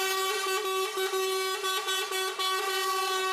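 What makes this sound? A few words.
air horn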